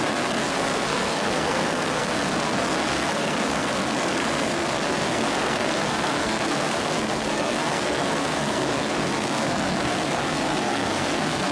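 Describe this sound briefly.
CH-53E Super Stallion helicopters running on the ground: the steady noise of their three turboshaft engines and turning rotors.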